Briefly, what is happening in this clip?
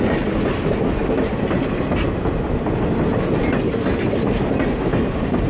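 Passenger cars of a steam excursion train rolling past close by, their wheels clicking over the rail joints.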